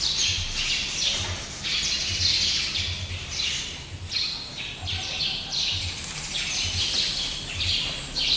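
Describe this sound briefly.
A flock of small birds chirping continuously, many short high chirps overlapping without a break.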